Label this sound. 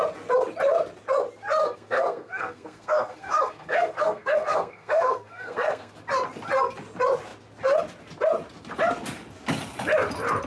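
dog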